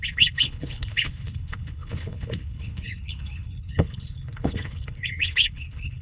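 One-week-old ducklings and goslings peeping: quick runs of short, high peeps with a few louder peeps that glide upward, over a low steady hum.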